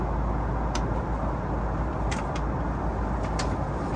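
Steady cabin noise of an airliner in flight: a deep, even rumble of engines and rushing air, with a few small clicks and knocks over it.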